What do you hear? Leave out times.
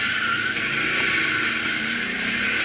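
Can-Am ATV engine running under the rider's throttle, its pitch rising and falling as it is ridden over rough ground.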